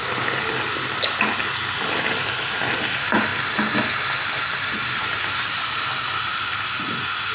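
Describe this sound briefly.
Taro-stolon and dried-shrimp curry boiling hard in an aluminium pot, a steady sizzling hiss. A wooden spoon stirring it knocks sharply against the pot now and then at irregular moments.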